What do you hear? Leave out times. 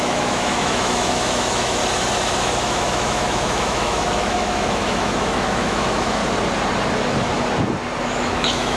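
Semi truck's diesel engine idling steadily.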